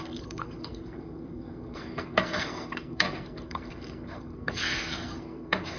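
Wooden spatula stirring thin curry in a metal pot: soft liquid slops and a few brief taps and scrapes against the pot, with one longer swish about four and a half seconds in. A faint steady hum runs underneath.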